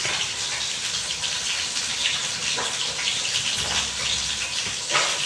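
Fish (espada, cutlassfish) frying in oil: a steady crackling sizzle. Over it a fork tosses vinegar-dressed vegetables on a ceramic plate, with a few light clinks and scrapes.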